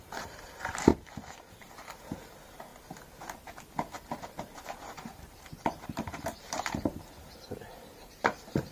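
Small axe chopping at a log on a chopping block, chipping a piece off the side: a sharp knock at the start, then a string of lighter taps and clicks, with several harder chops in the second half.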